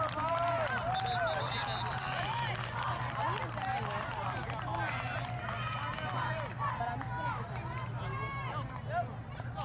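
Many raised voices overlapping, people shouting and calling out at a youth football game, over a steady low hum.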